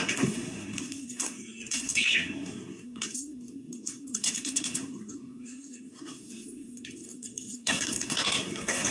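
Budgerigars moving about a wire cage: light clicks and scratches of beaks and feet, a short chirp about two seconds in, and a flurry of wing flaps near the end.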